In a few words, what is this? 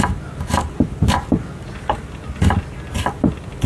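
knife chopping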